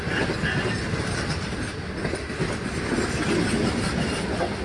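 Indian Railways ICF-built EMU local train passing close by, its wheels running on the rails with a steady low rumble.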